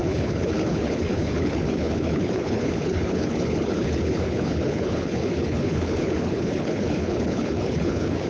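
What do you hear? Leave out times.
Fast-running stream current, a steady rush of flowing water.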